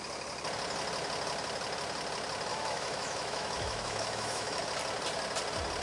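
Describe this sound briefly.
Mercedes-Benz bus chassis diesel engine idling steadily at the rear of the coach.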